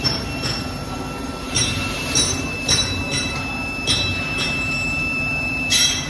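Induction melting furnace running with a steady hum and a thin, steady high-pitched whine, while pieces of scrap metal are dropped into its crucible with irregular metallic clanks, roughly one a second.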